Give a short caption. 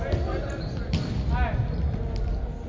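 A volleyball being struck by hands and arms and bouncing on a wooden gym floor, in repeated sharp smacks at irregular intervals, with players' indistinct voices and calls; everything echoes in a large hall.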